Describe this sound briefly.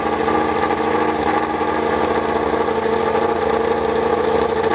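Yamaha YZR-M1 MotoGP bike's crossplane inline-four engine warming up on a rear stand, running steadily at a held idle.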